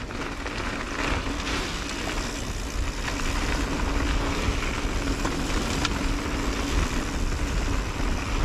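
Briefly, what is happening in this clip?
2021 Santa Cruz 5010 mountain bike riding a dirt trail: steady wind on the microphone and tyre rumble, with a steady hum and frequent knocks and rattles from the bike over bumps.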